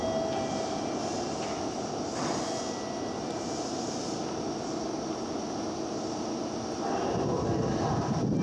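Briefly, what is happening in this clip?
Electric train at a station platform.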